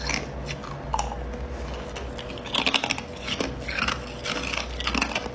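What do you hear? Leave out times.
Hard ice being bitten and chewed, a rapid, irregular string of sharp crunches with no let-up.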